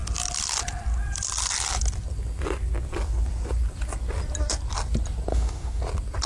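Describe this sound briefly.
A person chewing food close to a clip-on microphone: wet smacking and clicking mouth sounds.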